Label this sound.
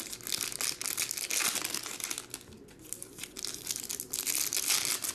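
foil wrapper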